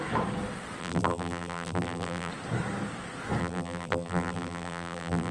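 Wooden spoon stirring a thick coconut-milk potato curry in a nonstick pan: wet, sloshing strokes about once a second, with light clicks of the spoon against the pan.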